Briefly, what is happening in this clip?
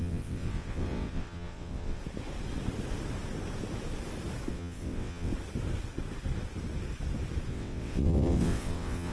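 Skis running over snow with wind rushing over the microphone, a continuous hiss that swells and fades now and then.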